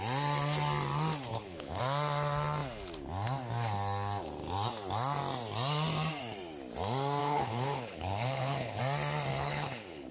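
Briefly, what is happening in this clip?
Chainsaw cutting sengon wood.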